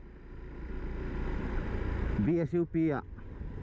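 Motorcycle running along a street, heard from the rider's camera as a steady low rumble of engine and wind. The rumble drops briefly just after the start and builds back up over about a second. A man speaks briefly about two and a half seconds in.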